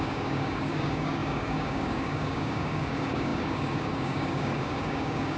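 Steady fan-like mechanical hum, with the soft stirring of a wooden spatula through cooked rice in a pressure cooker pot and one light tap about three seconds in.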